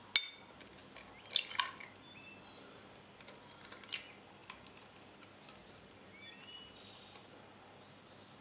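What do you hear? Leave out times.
Kitchen handling sounds of dough ingredients being put into a glass mixing bowl: scattered clinks and taps of utensils, cups and glass.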